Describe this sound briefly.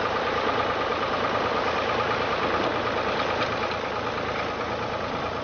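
Vintage farm tractor engines running steadily while ploughing.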